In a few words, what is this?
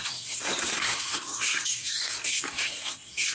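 bird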